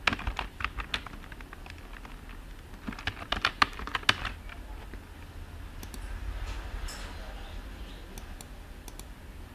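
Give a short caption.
Typing on a computer keyboard in bursts.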